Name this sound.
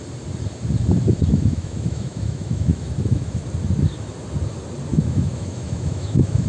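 microphone noise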